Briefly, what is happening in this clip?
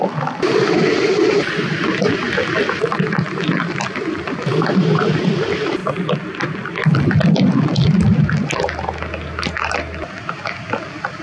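Water sounds in rainy weather: many sharp drips and taps over water sloshing and gurgling, with the background changing from clip to clip.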